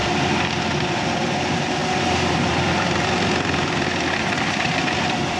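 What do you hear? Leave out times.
Antonio Carraro tractor's diesel engine running under load while its PTO-driven Brăilași flail mulcher shreds tall grass and weeds.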